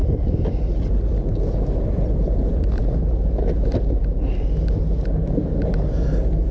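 Motorboat underway: a steady low engine rumble mixed with loud wind buffeting on the microphone, with a few sharp knocks.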